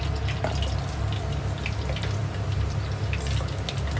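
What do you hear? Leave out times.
Hot oil sizzling and crackling in a small tempura deep-fry pot as battered shrimp fry, over a steady low hum.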